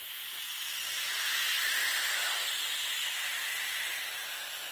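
Air hissing steadily out of a vinyl inflatable pool's valve held open with a stick, swelling slightly about a second in: the pool is being deflated.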